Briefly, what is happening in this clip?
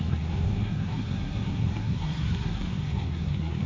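Two cars idling at a drag-strip start line, a Chevrolet Corvette C7 Stingray's V8 and a Porsche 911, with a steady low engine note.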